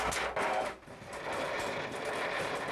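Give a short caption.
A garage door opening.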